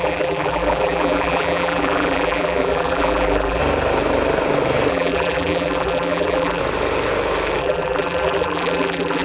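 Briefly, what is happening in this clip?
A formation of four Westland Lynx helicopters flying past: the fast, even chop of the main rotors under a broad turbine rush that swells as they pass.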